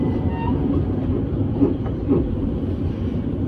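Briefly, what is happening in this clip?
S-Bahn train running between stations, heard from aboard: a steady low rumble of wheels on the rails.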